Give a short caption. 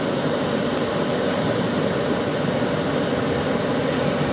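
Plasma torch of a CNC pipe-cutting machine cutting a circular hole through steel pipe.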